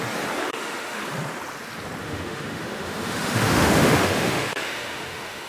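Ocean waves breaking on a shore, with one wave building to its loudest about three and a half seconds in and then washing back.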